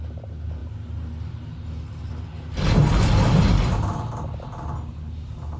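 Gondola cable-car cabin running along its cable with a steady low hum. About two and a half seconds in comes a loud rumble lasting about a second and a half as the cabin passes over a support tower's roller sheaves, and it then fades away.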